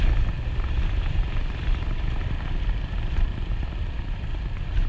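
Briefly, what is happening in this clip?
Yamaha SR400's single-cylinder engine running under way.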